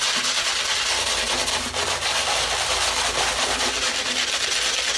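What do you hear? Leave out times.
Black badger shaving brush working lather onto the face: a faint, continuous scrubbing of bristles and lather against skin.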